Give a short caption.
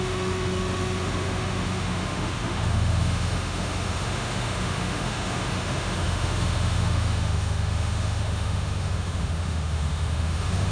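Vohl VL-200 300 hp loader-mounted snowblower and the Doosan DL250 wheel loader pushing it, engines running hard under load while the blower cuts into a snowbank, with a steady rush of thrown snow.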